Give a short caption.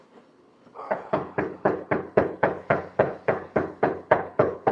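Rapid, insistent knocking on a door.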